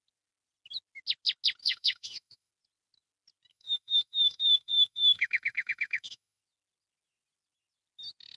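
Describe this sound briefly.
A songbird singing three short phrases of rapid repeated notes.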